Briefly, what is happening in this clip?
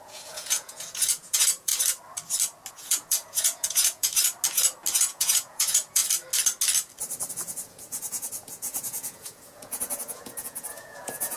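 Colored pencil hatching on paper.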